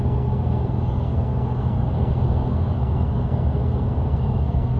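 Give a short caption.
Mercedes-Benz Citaro C2 LE bus's diesel engine and ZF Ecolife automatic gearbox running steadily at cruise, heard from the rear seats inside the cabin, with an even engine drone and no change in pitch.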